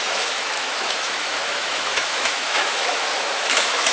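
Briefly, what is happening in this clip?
Steady rain on a window pane, a constant hiss with many single drops tapping at irregular moments.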